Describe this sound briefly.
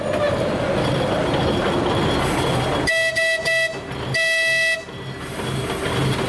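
Narrow-gauge TU2 diesel locomotive hauling a passenger train, with the steady noise of the train running.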